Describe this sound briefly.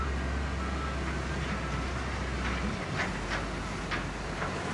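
Heavy diesel earthmoving machine engine running with a deep steady drone.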